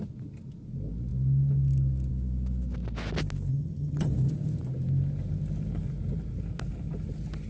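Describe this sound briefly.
Car engine running with a low rumble as the car rolls slowly along a dirt track, heard from inside the cabin.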